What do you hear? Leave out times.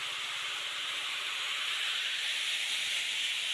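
Soybeans streaming down the galvanized sheet-metal chutes of a spiral seed separator as they are graded.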